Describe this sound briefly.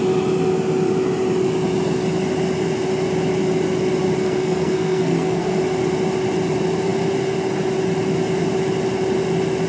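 Horizontal directional drilling rig running: a steady engine and hydraulic drone with a constant hum.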